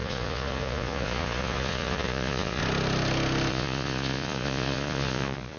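Deep, steady bass tone played at competition level through an Opel Astra's system of six MDS ZR12D1 subwoofers during an SPL measurement run. Its overtones grow stronger about halfway through, and it cuts off shortly before the end. The meter peaks at 155.9 dB.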